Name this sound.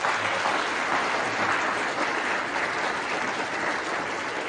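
crowd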